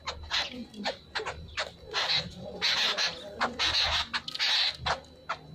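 Birds calling in short, harsh, high bursts with sharp ticks between, busiest and loudest in the middle.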